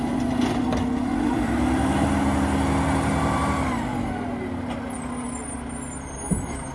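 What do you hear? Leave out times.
McNeilus ZR automated side-loader on a Mack MRU recycling truck lifting and emptying a cart.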